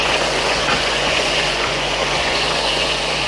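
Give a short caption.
Beef steak slices frying in hot oil and ghee in a pot: a faint, steady sizzle.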